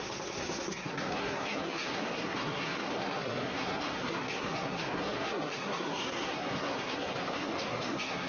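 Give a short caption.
Steam traction engine running and driving a sawmill through a long flat belt: rapid, even exhaust chuffs, with a steady high hiss through about the first two-thirds.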